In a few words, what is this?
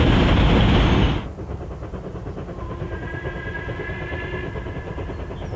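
freight train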